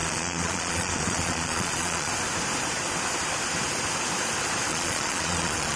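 2 HP four-paddlewheel aerator churning a shrimp pond, its paddles splashing the water into a steady, unbroken rushing wash.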